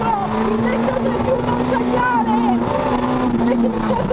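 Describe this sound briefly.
Peugeot 106 N2 rally car's four-cylinder engine heard from inside the cabin, held at high revs at full throttle, with the revs dropping and climbing again several times for gear changes and braking into corners.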